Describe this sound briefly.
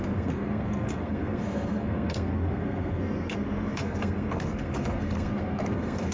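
Small irregular clicks and taps of a precision screwdriver with a T5 Torx bit working screws out of a laptop's bottom case, bunched in clusters, over a steady low hum.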